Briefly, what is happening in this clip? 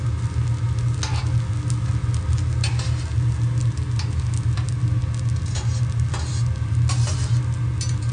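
Fried rice sizzling on a teppanyaki iron griddle.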